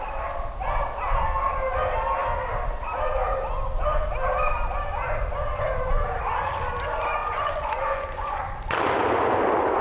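A pack of beagles baying on a rabbit's trail, several voices overlapping. About eight and a half seconds in comes a sudden loud shotgun shot that echoes and dies away over a second or so.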